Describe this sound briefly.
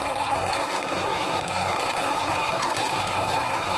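Miniature ride-on park train running along its narrow-gauge track: a continuous grinding, rattling rolling noise of the wheels on the rails, with a steady hum beneath it.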